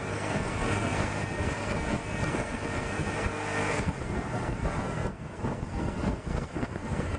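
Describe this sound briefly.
Motorcycle engine pulling away and accelerating.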